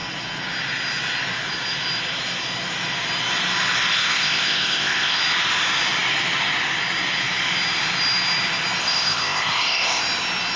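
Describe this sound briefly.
Gulfstream IV business jet taxiing, its two Rolls-Royce Tay turbofans running at taxi power with a steady high-pitched whine over a rush of engine noise.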